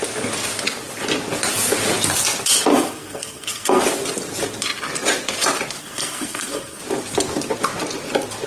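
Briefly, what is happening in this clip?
German Pinscher puppies gnawing dried pig ears: irregular crunching and crackling bites.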